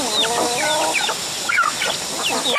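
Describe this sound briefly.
A flock of domestic chickens, hens and roosters, clucking in short, scattered calls as they feed.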